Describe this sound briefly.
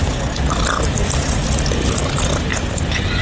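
A cat chewing and biting at a sausage held to its mouth, with short wet clicks and crackles of eating and the plastic casing, over a steady low background rumble.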